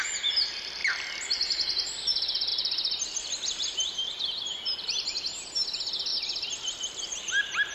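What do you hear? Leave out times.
Several songbirds chirping and singing, with short high notes overlapping throughout.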